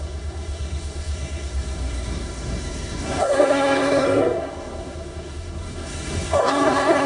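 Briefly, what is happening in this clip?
EMD SD40-2 diesel locomotive sounding its multi-note air horn for a grade crossing.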